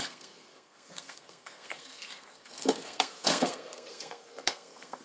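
Wire hamster-cage top being set onto the cage base and clipped into place: scattered metallic clinks and rattles, a cluster of them about two and a half seconds in and a sharp knock near the end.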